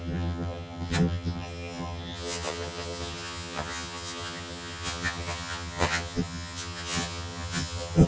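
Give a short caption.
Compound bow shots at foam 3D targets: sharp snaps of the string releasing and arrows striking, with rumbling wind and handling noise on the microphone between them.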